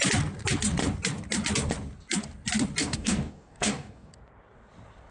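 A rapid volley of shotgun shots from several hunters, many sharp reports in quick succession over about three and a half seconds, stopping about three and a half seconds in.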